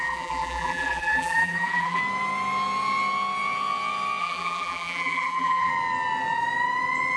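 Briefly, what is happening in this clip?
E-One fire engine's siren wailing, slowly rising and falling several times.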